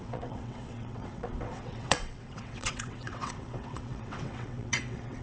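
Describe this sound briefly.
Eggs being cracked against a stainless steel mixing bowl.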